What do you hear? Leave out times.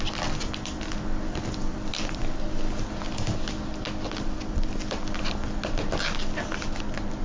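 Kittens' claws catching and pulling on a mesh mosquito net as they climb it: irregular crinkling clicks and rustles of the netting, over a steady low hum.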